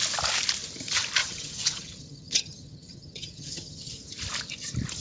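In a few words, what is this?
water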